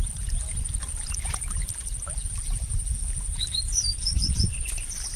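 Wind rumbling on the microphone over open lake water, with a bird giving a quick run of short high chirps about four seconds in. A faint, steady high-pitched tone runs underneath.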